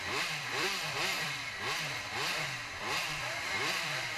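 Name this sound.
motorcycle engine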